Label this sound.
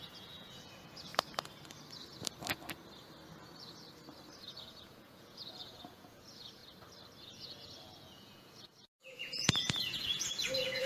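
birds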